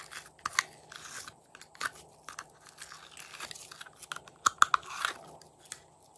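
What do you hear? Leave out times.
Glossy yellow glitter slime crackling and clicking as it is peeled out of a thin plastic container and squeezed by hand, a run of irregular sticky pops and crinkles.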